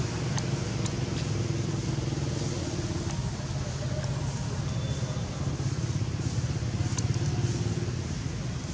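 Steady low rumble of motor-vehicle traffic, with a faint engine hum that fades in and out and a few faint clicks.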